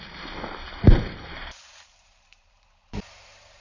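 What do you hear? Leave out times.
Car tyre rolling over plastic bags of small foam balls: a rustling hiss with four sharp pops as the bags burst and the balls scatter.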